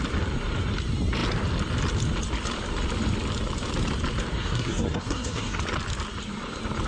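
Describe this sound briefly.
Mountain bike ridden down a rough dirt trail: wind buffeting the microphone, tyres rolling over dirt, and the bike rattling and knocking over bumps.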